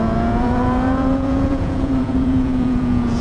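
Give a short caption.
Sport motorcycle engine under way, its pitch climbing and falling with the throttle and jumping suddenly at a few gear changes, over steady wind noise.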